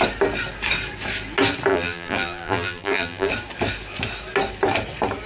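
A spatula scraping and stirring fried onions and ground spices around a nonstick pan, in repeated short strokes about two a second.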